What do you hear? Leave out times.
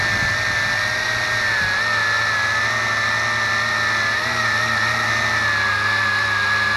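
Tarantula X6 quadcopter's electric motors and propellers whining steadily, heard from its onboard camera.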